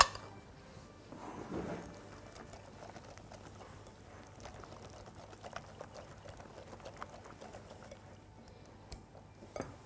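Wire whisk stirring a thin milk-and-flour paste in a glass bowl, with many light ticks of the metal tines against the glass. A single sharp clink just after the start is the loudest sound.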